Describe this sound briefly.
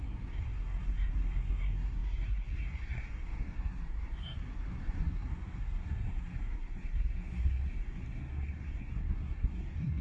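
Double-decker buses moving slowly around a bus station yard: a steady low engine rumble.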